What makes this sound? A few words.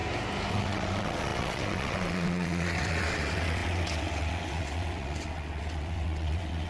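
car engine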